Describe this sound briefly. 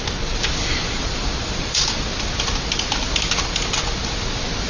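Computer keyboard being typed on: runs of quick key clicks separated by short pauses.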